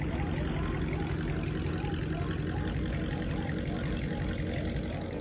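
Dodge Charger's HEMI V8 idling, loud and steady.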